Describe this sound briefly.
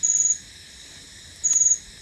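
Crickets chirping in a regular beat over a steady high insect hum.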